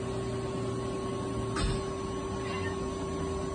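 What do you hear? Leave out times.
Smart NL 2000M CNC lathe with live tooling running, its drives giving a steady whine at two pitches over a mechanical hum.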